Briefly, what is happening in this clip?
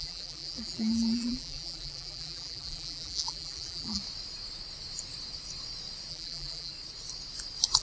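Continuous high-pitched chorus of crickets, steady throughout. A few sharp clicks are scattered through it.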